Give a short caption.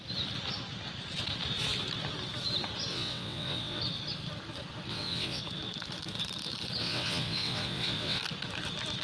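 Durian husk cracking and crackling in bursts as hands pry the spiky fruit apart, with insects chirping steadily in the background.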